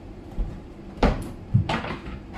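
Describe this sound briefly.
Footsteps and a handful of short knocks and clatters from things being picked up and set down on a kitchen counter.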